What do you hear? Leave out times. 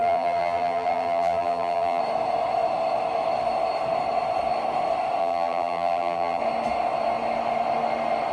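O gauge model coal hopper cars rolling steadily on the layout's track, a continuous even rolling noise with a faint steady hum under it.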